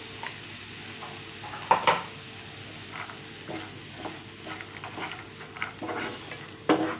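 Soaked chana dal and onion-spice paste frying in a nonstick pan with a steady sizzle, stirred with a wooden spatula that knocks and scrapes against the pan. The two loudest knocks come about two seconds in and near the end.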